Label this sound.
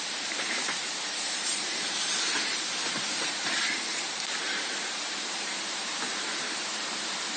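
room tone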